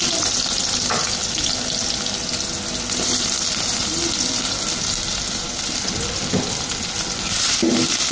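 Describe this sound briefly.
Sliced onions sizzling in hot oil in an aluminium pot.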